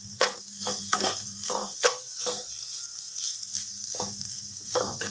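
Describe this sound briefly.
Chopped onions and crumbled paneer sizzling in a steel frying pan with a steady hiss.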